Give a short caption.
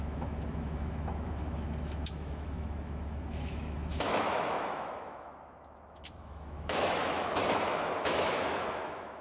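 Sig P365 9mm pistol firing single shots, each with a long echoing decay off the range's walls: about four spaced shots.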